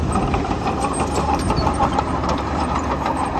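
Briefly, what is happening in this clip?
Heavy diesel engine of a tracked earthmoving machine running steadily as it pushes and levels soil, with scattered short clanks.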